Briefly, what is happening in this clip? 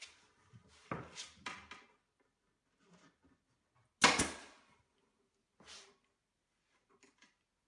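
Pneumatic staple gun firing staples into a wooden frame: a series of sharp cracks.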